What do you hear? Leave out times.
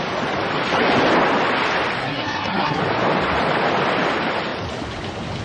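Storm at sea.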